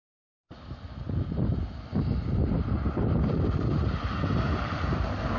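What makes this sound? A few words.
car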